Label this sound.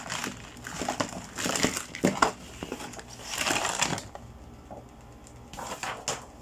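plastic toy packaging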